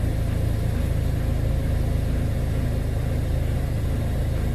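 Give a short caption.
Chevrolet Malibu 1.35-litre turbo three-cylinder engine running just after a cold morning start, heard from inside the cabin. It gives a heavy low rumble, the 'tank noise' the owner complains of, which the service centre could not pin down.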